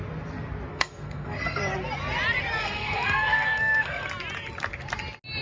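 A softball bat hitting a pitched ball with one sharp crack about half a second in, followed by several high voices cheering and yelling over each other for about three seconds.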